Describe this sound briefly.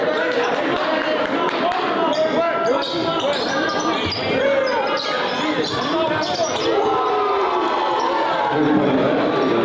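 A basketball bouncing on a hardwood gym floor under a steady hubbub of many voices and crowd chatter echoing in the gymnasium.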